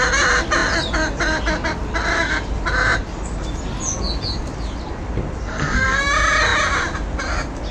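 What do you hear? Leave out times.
Birds calling in two bouts.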